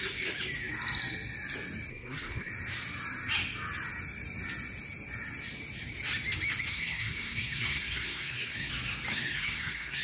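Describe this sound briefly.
Outdoor ambience of birds chirping and calling over a steady, high insect drone, likely crickets.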